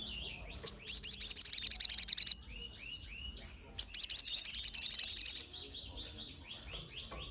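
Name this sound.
sunbird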